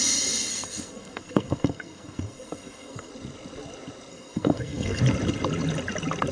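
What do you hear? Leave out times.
Scuba diver breathing through a regulator underwater.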